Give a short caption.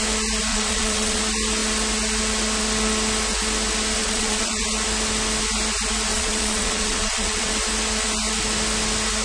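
Steady electrical hum with a stack of overtones over a faint hiss.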